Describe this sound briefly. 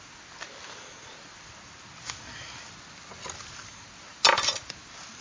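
Scattered knocks and rustles of food and produce being handled and set down on a wooden bench and cutting board.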